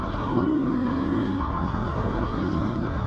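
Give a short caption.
KTM 300 two-stroke enduro motorcycle engine under way on dirt singletrack, revving up and down over and over as the throttle is opened and closed through the turns.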